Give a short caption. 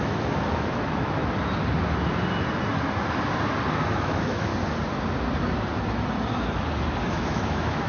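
Street traffic.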